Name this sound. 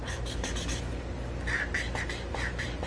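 marker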